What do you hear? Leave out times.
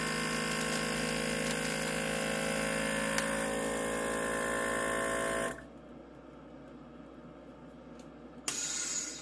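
Electric vacuum sealer's pump drawing the air out of a plastic bag.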